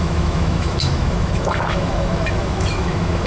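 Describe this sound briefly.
Drinking from a bottle: a few small handling clicks and soft sips of liquid over a low steady hum.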